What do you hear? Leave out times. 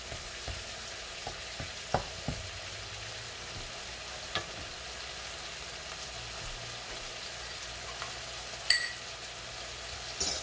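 Garlic sautéing in hot oil in a pan, with a utensil stirring and scraping against the pan as it sizzles steadily.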